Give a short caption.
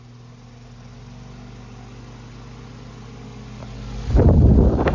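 A 1960s Dayton pedestal fan running, its electric motor giving a steady hum that grows a little louder.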